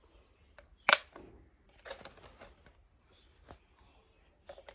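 Cut-open plastic bottle being handled: a sharp plastic click about a second in, then scattered fainter crinkles and taps, more of them near the end.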